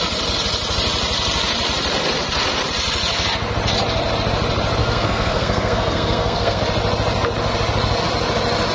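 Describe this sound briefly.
Homemade engine-driven circular sawmill running steadily while sawing timber.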